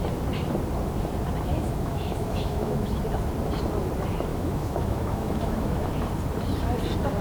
Berlin: Vermessungspunkt Friedel- / Pflügerstraße - Klangvermessung Kreuzkölln ::: 19.04.2011 ::: 01:21